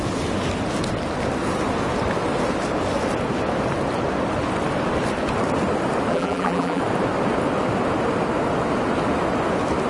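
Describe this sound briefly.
Fast-flowing mountain river rushing past the bank, a steady, even rush of water.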